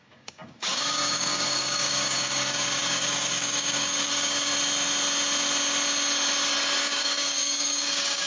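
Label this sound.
drill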